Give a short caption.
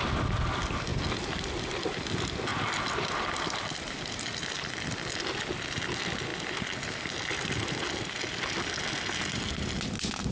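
Open wood fire crackling.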